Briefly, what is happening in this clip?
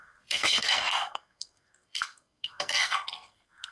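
A metal spoon scraping and clattering against a large aluminium cooking pot while duck curry and rice are stirred together. It comes in irregular bursts with a few sharp clinks.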